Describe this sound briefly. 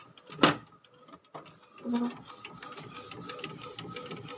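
Epson L805 inkjet printer printing a sheet.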